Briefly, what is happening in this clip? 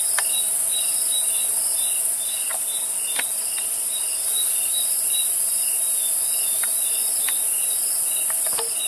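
Dense night-time insect chorus: a steady high-pitched shrill with crickets chirping in an even pulse over it, and a few faint clicks.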